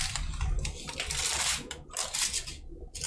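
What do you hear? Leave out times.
Small plastic bags of diamond-painting drills crinkling and rustling in many short, irregular crackles as they are handled and laid down.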